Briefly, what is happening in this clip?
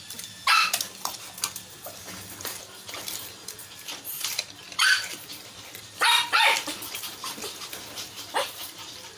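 A dog barking in about ten short, sharp single barks, spaced irregularly with some in quick pairs.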